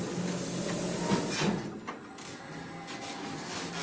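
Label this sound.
RC model loader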